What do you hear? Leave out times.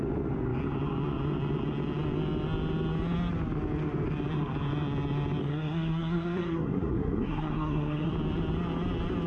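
Two-stroke racing kart engine at full throttle, its pitch climbing steadily along each straight.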